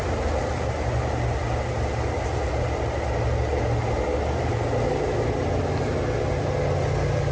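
Air conditioner running, a steady low hum, with a couple of faint clicks near the end.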